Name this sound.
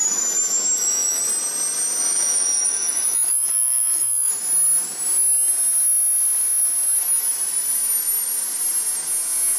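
model jet turbine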